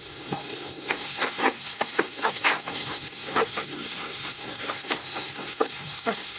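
Julienned zucchini sizzling with a steady hiss in a hot ridged grill pan. From about a second in, a spatula stirs it, scraping and clicking against the pan many times.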